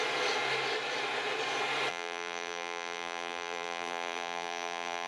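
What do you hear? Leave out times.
Steady mechanical running noise like an engine running, even in level throughout.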